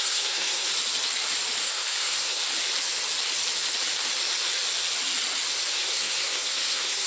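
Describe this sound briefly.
Wood lathe running with a bowl spinning on it while a cloth or pad is held against the turning wood: a steady whirring with a thin high whine, in three stretches broken by short cuts.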